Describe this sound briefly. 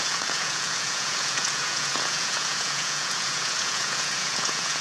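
A steady, even hiss with many small scattered ticks, the sound of rain-like patter.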